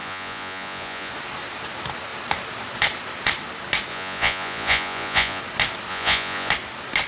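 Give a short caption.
A stream running steadily.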